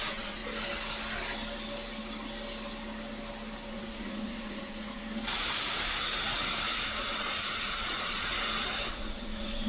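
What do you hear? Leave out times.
Handheld plasma cutter cutting quarter-inch steel plate: a loud, steady hiss of air and arc over a low hum.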